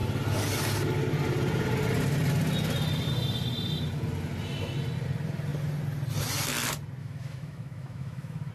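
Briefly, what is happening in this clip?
Cordless drill-driver running as it drives screws into an aluminium amplifier case.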